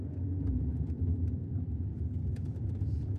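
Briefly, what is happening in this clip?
A car running and rolling along, heard from inside the cabin: a steady low engine and road rumble with a faint hum, and frequent small clicks and knocks as it drives over a rough gravel track.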